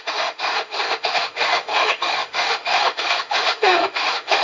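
SB-11 spirit box sweeping through radio stations: a fast, even chop of static, about five bursts a second. About four seconds in, a brief voice fragment breaks through, taken by the investigators for the name "Donnie".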